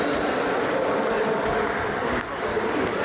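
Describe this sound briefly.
Table tennis balls clicking now and then on tables and bats, a few sharp single clicks over steady hall noise and distant voices.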